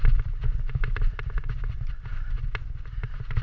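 Mountain bike clattering over a rough, leaf-strewn dirt singletrack: a rapid, irregular run of sharp clicks and knocks as the bike jolts over bumps, over a steady low rumble.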